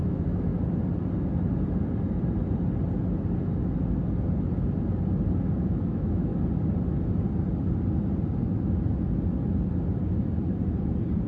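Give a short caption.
Steady cabin noise inside an Airbus A320-200 during descent: the constant rush of airflow and the engines, with an even low hum that does not change.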